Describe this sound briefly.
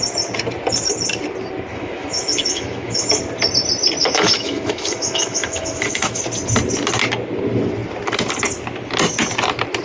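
A carbon-fibre mirror cap being handled and pressed onto a BMW M2 door mirror: light plastic taps and rubbing, with several sharp snaps as its clips click into place.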